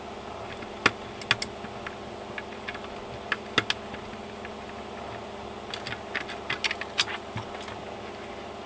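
Sharp clicks and taps of a vacuum cleaner's hard plastic housing and wiring being handled and taken apart: a few single knocks in the first half, then a quicker run of them a little past the middle, over a steady background hum.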